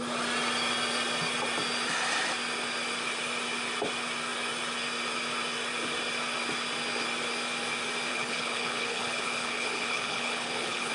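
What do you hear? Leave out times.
A pry bar scraping and levering a nailed wooden carpet strip off a wooden stair tread, in irregular short scraping and knocking strokes.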